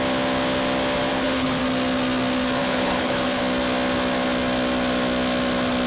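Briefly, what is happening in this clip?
Yamaha MT-125's 125 cc single-cylinder four-stroke engine running at a steady cruising speed, its note holding a nearly constant pitch, under a steady rush of wind noise.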